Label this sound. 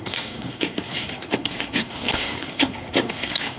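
slime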